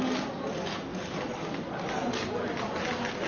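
Indistinct voices in the room, with several short sharp clicks scattered through.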